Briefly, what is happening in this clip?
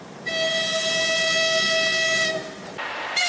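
Russian electric locomotives passing, first with a rushing noise.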